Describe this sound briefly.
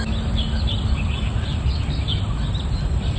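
Small birds chirping in many short calls all through, over steady low background noise.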